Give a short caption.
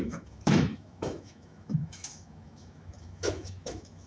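Irregular knocks and clatter of tools being picked up and moved around, about half a dozen separate clunks.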